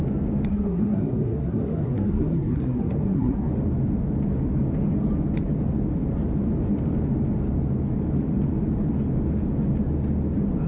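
Cabin noise of an Airbus A330-200 taxiing on the ground: a steady low rumble from the engines and the rolling airframe, with a few faint ticks.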